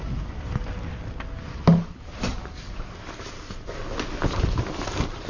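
Handling noises: the click of a door's lock and handle, a single thump about two seconds in, then rustling of a jacket and clacks of wooden coat hangers.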